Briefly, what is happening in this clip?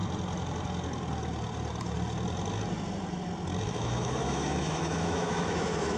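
Farm tractor engine running steadily as the tractor works through a flooded paddy field.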